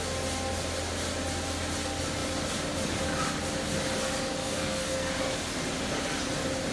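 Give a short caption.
Autec Evolution soft-cloth car wash at work: rotating cloth brushes rubbing and slapping over a car amid water spray, with a steady machine whine underneath.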